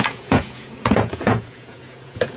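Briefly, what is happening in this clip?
Irregular sharp metallic clicks and knocks from handling a Kress 802 WS angle grinder, switched off, as its metal wheel guard is turned and a screwdriver is set into the guard's clamp screw.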